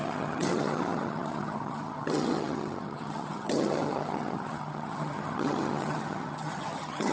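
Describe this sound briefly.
Tennis balls struck with a racket during practice.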